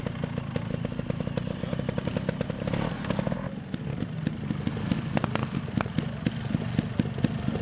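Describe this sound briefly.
Trial motorcycle engines running at low revs and rising and falling with the throttle as the bikes climb and drop over rocks and roots, with scattered knocks and clatter from the bikes on the ground.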